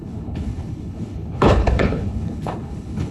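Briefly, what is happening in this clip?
Steel wire brush scrubbing a red-hot tong blank clamped in a vise, in quick back-and-forth strokes in three bouts.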